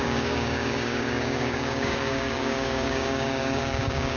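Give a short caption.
DJI camera drone's propellers heard overhead as it flies a slow mapping grid: a steady multi-pitched drone hum that holds the same pitch throughout.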